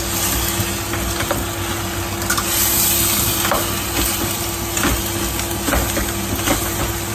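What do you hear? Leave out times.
Chinese cabbage and choy sum sizzling in a frying pan as they are stir-fried.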